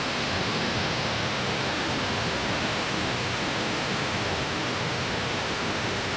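Compressed air hissing steadily out of the Elgi 7.5 hp air compressor's tank as it is bled down, a loud, even rush of air. The motor is stopped, and the tank pressure is falling toward the point where the pressure switch restarts the pump.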